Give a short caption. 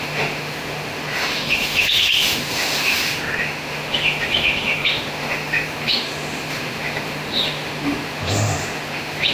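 A flock of red-whiskered bulbuls calling.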